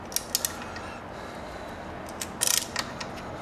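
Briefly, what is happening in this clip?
Ratchet-type torque wrench turning Allen-head bolts, clicking in short, irregular bursts as the motorcycle rearset's mounting bolts are tightened to torque. A steady low hum sits under it.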